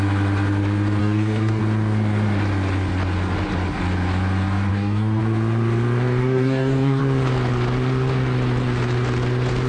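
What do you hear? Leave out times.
Arctic Cat 1100 Turbo snowmobile's turbocharged four-stroke engine running at trail speed, its pitch dropping and climbing again several times as the throttle is eased off and reapplied.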